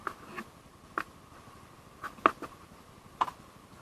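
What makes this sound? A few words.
clicks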